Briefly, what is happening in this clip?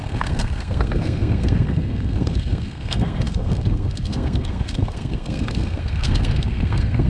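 Heavy wind rumble on the microphone, with frequent short clicks and rattles scattered through it.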